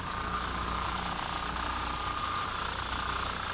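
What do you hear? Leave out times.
Steady background hiss with a faint, steady high tone.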